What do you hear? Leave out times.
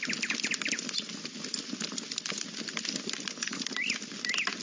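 Wood campfire crackling and popping steadily as the logs burn, with small birds chirping now and then in the background.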